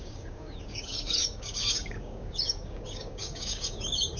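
Lorikeets and other parrots calling in repeated harsh screeches, in several bouts, with a run of quicker, clearer chirps near the end.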